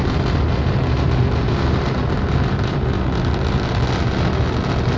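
Starship SN10's three Raptor rocket engines roaring in powered ascent: a steady, deep, noisy roar with no breaks.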